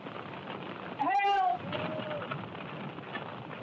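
A cat meowing: one loud meow a little over a second in, then a fainter one just after. Steady hiss throughout.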